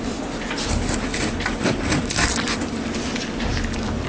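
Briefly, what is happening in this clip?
Domestic cat crunching and chewing crumbs of a freeze-dried chicken treat.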